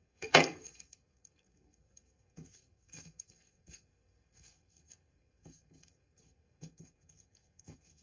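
Baking paper rustling and crinkling in short, scattered bursts as hands twist a strip of buttered dough on it, with one much louder sharp crackle about half a second in.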